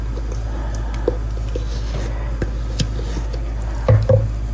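A metal spoon clicking faintly as it scoops Nutella out of a glass jar, then two quick knocks close together near the end, over a steady low hum.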